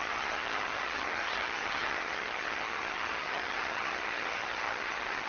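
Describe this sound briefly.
Concert hall audience applauding.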